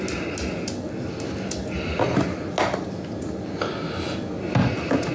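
A few short, sharp clicks and knocks of metal utensils, a spoon and a knife, against a plastic jam tub and a wire cooling rack as jam is scooped and spread on a sponge cake. The loudest comes near the end.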